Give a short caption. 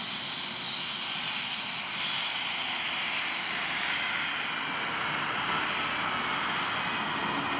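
Eurocopter AS365 Dauphin's twin turboshaft engines running with the main rotor turning on the ground: a steady high turbine whine over the rotor noise.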